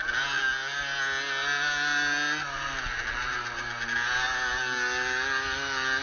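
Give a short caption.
Tuned Jawa Pionier's 50 cc two-stroke single, heard loud from on board the moped, revving high and dropping back again and again as the throttle is opened and shut.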